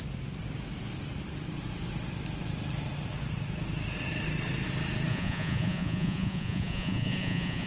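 Low, steady engine-like rumble, as of a motor vehicle running, getting a little louder about halfway through, with faint high thin tones over it near the end.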